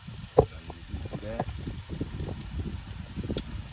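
Indistinct, muffled voice sounds over a low rumble, with a sharp knock about half a second in.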